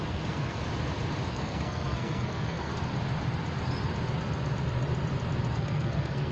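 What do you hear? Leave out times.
Steady low vehicle rumble.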